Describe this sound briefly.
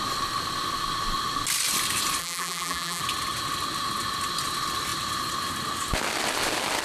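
Rain pattering steadily with many small crackling drops.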